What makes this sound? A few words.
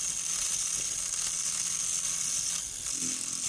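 wood lathe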